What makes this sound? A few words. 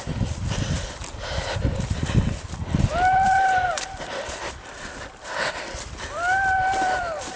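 human voice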